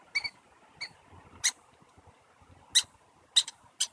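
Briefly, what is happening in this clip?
Squirrels calling.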